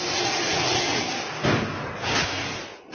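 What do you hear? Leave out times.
Semi-automatic chain link fence weaving machine running.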